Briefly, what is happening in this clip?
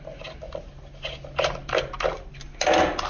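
Small screwdriver clicking in the screws of a plastic Stratus 2S receiver case, a few light clicks.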